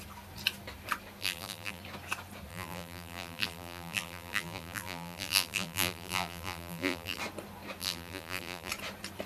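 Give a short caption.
A person eating rice and curry by hand: wet chewing and lip smacks, with fingers squishing rice against the plate. Many short clicks throughout over a faint low hum.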